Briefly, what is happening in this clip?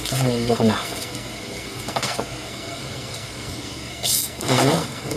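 Sharp clicks and knocks of parts handled on a workbench.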